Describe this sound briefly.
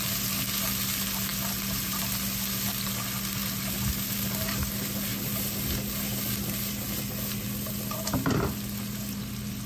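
Onion and shrimp frying in olive oil in a wok on a gas stove.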